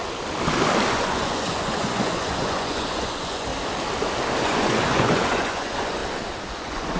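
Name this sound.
waves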